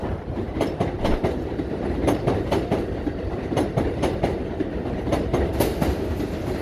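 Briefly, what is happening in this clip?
Elevated metro train running in along the track and passing close by, a steady rumble with its wheels clacking rhythmically over the rail joints.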